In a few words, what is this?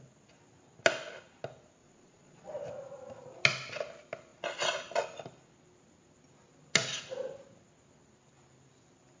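spoon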